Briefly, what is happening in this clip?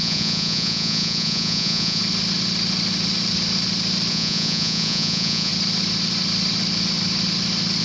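Case mini excavator's diesel engine running steadily while its hydraulics lift and drive it up onto a flatbed truck.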